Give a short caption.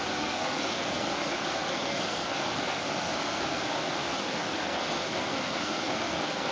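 Creek water spilling over a low rocky cascade into a pool: a steady, even rush with no breaks.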